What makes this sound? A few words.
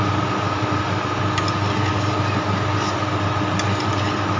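spoon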